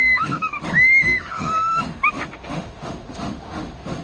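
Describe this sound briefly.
Steam train pulling out of a station.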